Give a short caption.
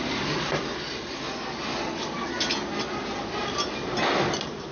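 A spoon stirring a bowl of chopped onion, garlic and chili, clinking against the bowl several times.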